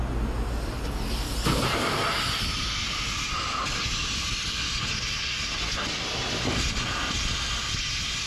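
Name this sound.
air blow gun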